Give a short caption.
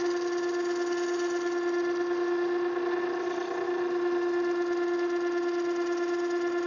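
Makita 9820 electric water stone running with a steady motor hum, while a chisel bevel is ground freehand on its turning wet stone, a hissing scrape of steel on stone over the hum.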